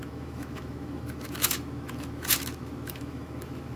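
Paper pages of a coloring book being leafed through by hand, with two brief page-turn swishes, about one and a half and two and a half seconds in.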